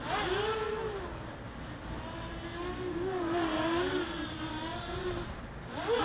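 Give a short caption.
EMAX Nighthawk Pro 280 quadcopter on DAL 6040 props flying, its motors and propellers giving a buzzing whine. The whine keeps rising and falling in pitch with the throttle and grows louder in several swells.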